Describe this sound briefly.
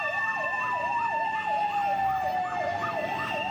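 Several emergency vehicle sirens from fire engines and an ambulance sound at once and overlap. A fast warbling siren runs throughout.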